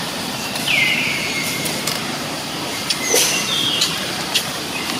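A faint high-pitched animal call about a second in, dropping in pitch and then held steady for about a second and a half. Later come a few short higher chirps and soft clicks.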